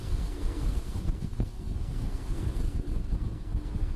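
Pickup truck driving through a snow drift on a snowy road in two-wheel drive: a steady, heavy low rumble of engine and tyres, with wind buffeting the microphone.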